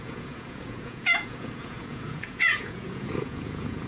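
A domestic cat giving three short meows about 1.3 seconds apart, each quickly falling in pitch, directed at something high up that it is watching.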